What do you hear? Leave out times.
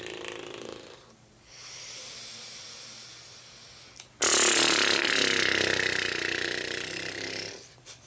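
A woman blowing "horse lips".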